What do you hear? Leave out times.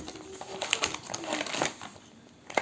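Unpacking a chainsaw chain and its packaging by hand: scattered clicks, light rattles and crinkling.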